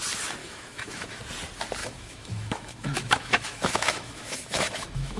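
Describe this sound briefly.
Courtroom rustling and shuffling.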